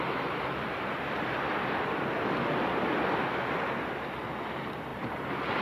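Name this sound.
ocean waves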